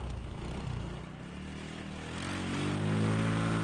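150cc GY6 scooter engine of a Yerf Dog Spiderbox off-road go-kart running. About halfway through it revs up and holds at higher revs, getting louder.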